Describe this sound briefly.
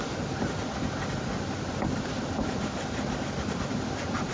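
Wax crayon rubbing faintly on paper in steady coloring strokes.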